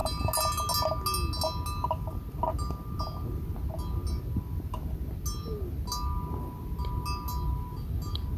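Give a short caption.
A livestock bell clanking in irregular clusters of ringing strikes as a water buffalo grazes and moves its head, with a steady low rumble underneath.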